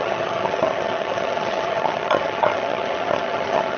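Bread cubes frying in ghee in a nonstick frying pan, sizzling steadily, while a wooden spatula stirs them with a few light knocks against the pan, the loudest about two and a half seconds in.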